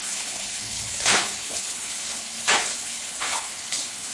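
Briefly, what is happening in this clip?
About half a dozen separate knocks and clunks of kitchen cupboard doors and objects being handled.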